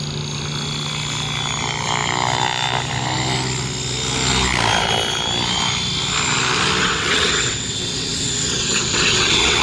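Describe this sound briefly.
Align T-Rex 700E electric RC helicopter in flight: its brushless motor whine and main rotor blade swish rise and fall in pitch as it is thrown through aerobatic manoeuvres.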